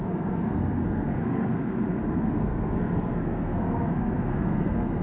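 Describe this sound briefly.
Deep, steady rumble of a passing lake freighter's engines, slowly growing louder as the stern draws near.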